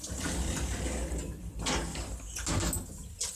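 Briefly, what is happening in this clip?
Lift's sliding doors moving, with several sharp knocks and clunks and a low rumble between them.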